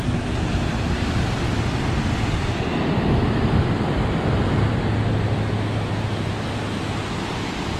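Ocean surf breaking and washing up the beach below, heard from a clifftop as a steady rushing, with wind buffeting the microphone. A faint low steady hum runs underneath.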